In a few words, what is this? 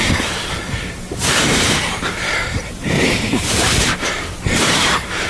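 breathing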